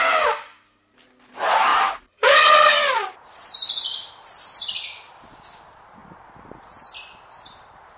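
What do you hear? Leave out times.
African elephants calling.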